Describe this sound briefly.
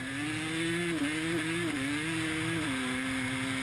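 Motorcycle engine under hard throttle.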